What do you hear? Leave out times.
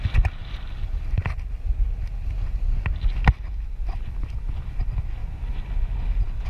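Wind buffeting the microphone of a handlebar-mounted camera as a bicycle rolls along a paved road, a heavy steady rumble. Occasional sharp knocks and rattles come from the bike over bumps in the road.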